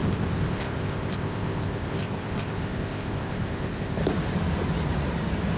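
Fine-tooth comb scraping flakes off the scalp along a hair part: several short, scratchy strokes in the first three seconds, then a single sharp click a little past the middle, over a steady low hum.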